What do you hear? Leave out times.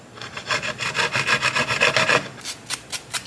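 Handsaw cutting a small wooden block in quick back-and-forth strokes, in two spells.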